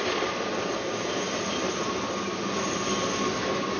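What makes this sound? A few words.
steam train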